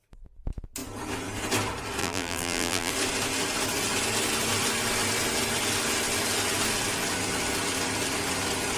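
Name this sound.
mixer grinder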